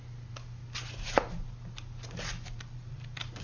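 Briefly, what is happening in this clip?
Paper pages of a paperback guidebook being leafed through: soft rustles and small ticks.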